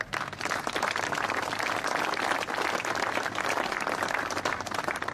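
Audience applauding, many hands clapping densely, dying away at the very end.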